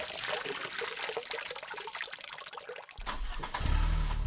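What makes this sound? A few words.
car engine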